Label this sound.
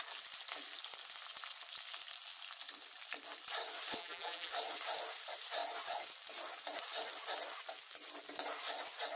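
frying food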